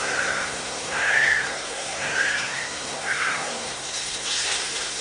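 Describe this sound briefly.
Beef patty, egg and buns sizzling on a steel flat-top griddle.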